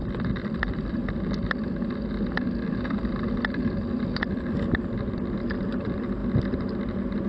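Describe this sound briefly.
Steady rush of a bicycle being ridden along.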